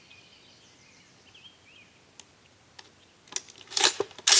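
Diamondback DB15 AR-15 rifle being loaded at the bench: after a few quiet seconds, a handful of metallic clicks, then one sharp, loud clack near the end as the action closes.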